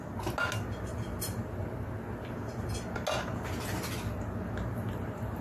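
A serving spoon clinks twice against the dishes, short sharp knocks about a second and three seconds apart, while tomato sauce is scooped and spread over cheese.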